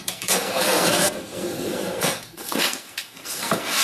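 Cardboard box flaps being pulled open: rubbing and scraping of cardboard, with a few sharp knocks, one of them about two seconds in.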